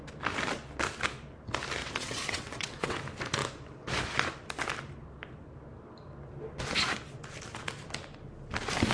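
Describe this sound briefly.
A stack of small paper envelopes being flipped through and fanned out by hand.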